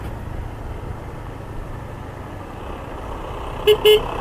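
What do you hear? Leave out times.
Scooter riding over a rough road.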